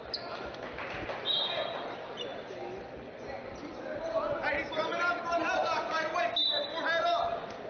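Busy wrestling gym: short, steady, high whistle blasts, one about one and a half seconds in and another near the end, over shouting voices and the constant din of a crowded hall.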